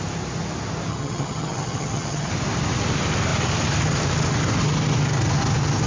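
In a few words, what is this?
traffic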